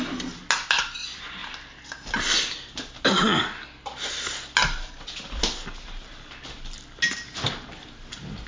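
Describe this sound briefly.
Ceramic bowls and cutlery clinking and knocking irregularly on a dinner table.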